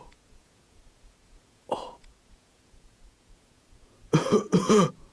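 A person's voice clearing the throat and coughing to get attention: a short throat sound at the start and another about one and a half seconds in, then two louder coughs in quick succession near the end.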